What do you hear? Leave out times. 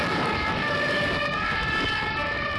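Fire engine truck engine running as it pulls out.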